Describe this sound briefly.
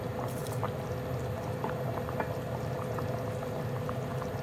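A pot of coconut-milk stew bubbling steadily on the stove while it is stirred with a ladle. Small clicks and pops run through it.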